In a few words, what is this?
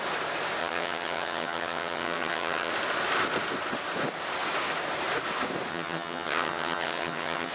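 wind noise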